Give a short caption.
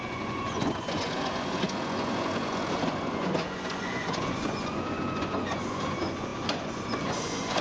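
Natural-gas Autocar ACX garbage truck with an Amrep automated side-loader arm at work: engine running, hydraulics whining up and down in pitch as the arm lifts a recycling cart, with frequent clanks and knocks from the cart and arm.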